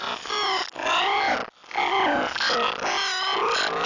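Heavily distorted, pitch-warped voice-like audio: a string of short, bending, squealing and grunting sounds with a brief break a little under two seconds in.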